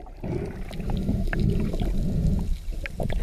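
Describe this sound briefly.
Underwater sound heard through a GoPro dive housing: a muffled, low, uneven rush of water with scattered bubble pops and small clicks as the camera goes under the surface.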